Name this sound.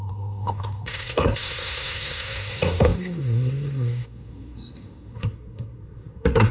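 frying fish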